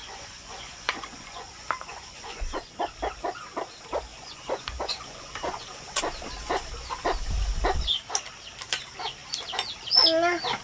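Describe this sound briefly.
Chickens clucking.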